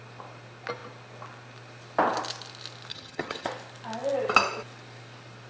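Tortilla with brown sugar spread frying in a hot pan: a burst of sizzling starts about two seconds in, with a few clinks and scrapes of a utensil against the pan, and dies away just before five seconds.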